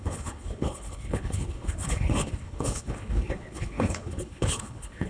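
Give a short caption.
Ballpoint pen writing on lined paper on a clipboard: faint, irregular scratching strokes and small ticks as the pen forms each symbol.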